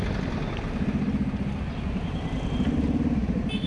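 Car and motorcycle engines passing close in busy street traffic, their low drone swelling twice, with a brief high-pitched tone near the end.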